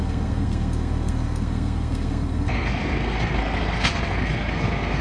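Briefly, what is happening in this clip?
Steady low rumble of an idling engine.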